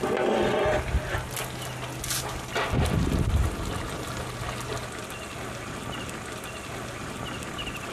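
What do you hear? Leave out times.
Ladle stirring and sloshing thick prawn curry in a large metal pot, in a few bursts of scraping and splashing.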